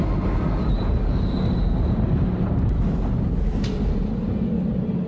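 Eerie opening of a horror dance backing track played over the hall's sound system: a loud, steady low rumble with faint thin whistling tones above it.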